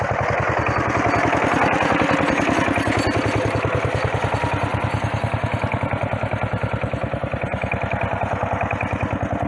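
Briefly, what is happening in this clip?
Single-cylinder engine of a walking tractor (power tiller) running steadily under load, driving a sugarcane crusher, with a rapid, even beat.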